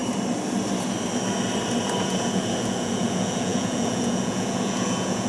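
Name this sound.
machine hum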